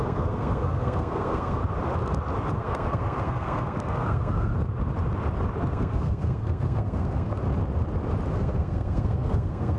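Steady roar of storm wind and heavy surf breaking on the shore, with wind rumbling on the microphone.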